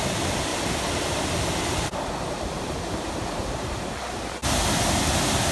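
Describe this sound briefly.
Waterfall: white water pouring over rock ledges into a plunge pool, a loud steady rush with no pitch.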